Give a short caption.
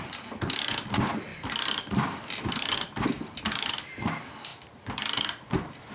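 Socket ratchet clicking in repeated short strokes as it turns the crankshaft of a partly assembled Onan B43G engine over by hand, working the freshly adjusted valves.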